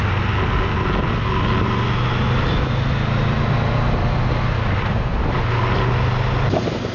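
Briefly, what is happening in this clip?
Honda CB500X parallel-twin motorcycle engine running steadily under way, with wind rushing over the rider's microphone.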